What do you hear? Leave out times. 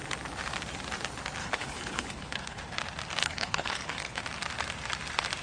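Cold rain pattering steadily: a continuous scatter of small drop ticks.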